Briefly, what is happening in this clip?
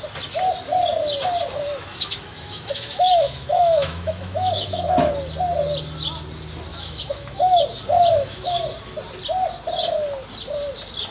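Caged spotted dove cooing over and over in short phrases of two to four notes, with other birds chirping high in the background.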